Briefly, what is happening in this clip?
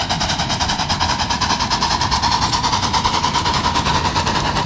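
Ridden 7½-inch-gauge miniature train approaching on its track.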